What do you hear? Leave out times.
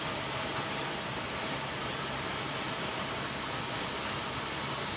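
Helicopter in flight heard from inside the cabin: a loud, steady drone of engine and rotor, with faint steady whining tones above it.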